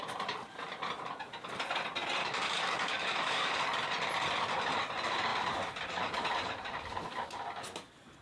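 A row of metal prayer wheels spun by hand one after another, rattling and grinding on their spindles as they turn. The rattling builds about a second in, is loudest through the middle, and eases off near the end.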